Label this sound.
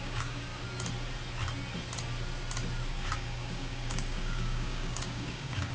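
computer mouse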